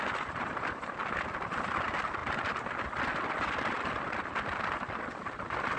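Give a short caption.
Pothigai Express passenger train running at speed, heard from the side of a moving coach: a steady rush of air past the microphone over the rumble and clatter of the wheels on the rails.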